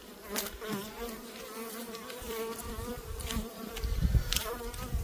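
Buckfast honeybees buzzing steadily over an open hive, a hum with a clear pitch, broken by a few sharp clicks of a hive tool working the wooden frames. A low rumble comes in about four seconds in.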